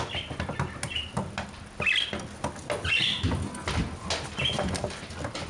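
Pet cockatiels and a budgie moving about on deer antlers: many small clicks and taps from claws and beaks, with short bird chirps about one and a half and two and a half seconds in.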